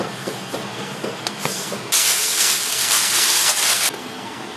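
A loud hiss in a Chinese-restaurant kitchen, starting abruptly about two seconds in and cutting off about two seconds later, over a steady low hum.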